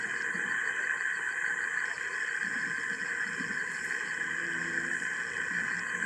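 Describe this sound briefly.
Damaged, glitchy audio from a corrupted recording.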